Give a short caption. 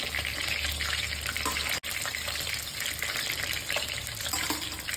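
Masala-coated rohu fish pieces frying in hot mustard oil in a kadai.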